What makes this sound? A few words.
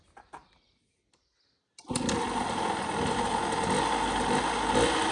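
motorcycle engine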